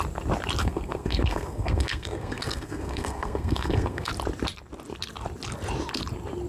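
Close-miked eating by hand: chewing and lip smacking with many irregular wet clicks, while fingers mix rice and jackfruit curry on a steel plate.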